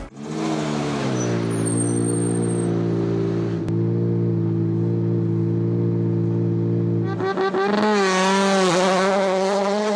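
Peugeot 208 T16 R5 rally car's turbocharged four-cylinder engine held at steady revs on the start line, then revving up and down as the car pulls away, from about seven seconds in.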